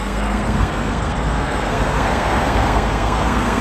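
Road traffic noise: a vehicle passing, with tyre and engine noise swelling in the second half and easing off near the end.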